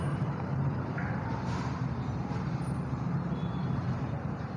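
Steady low background rumble, with faint scrapes of a duster wiping a whiteboard.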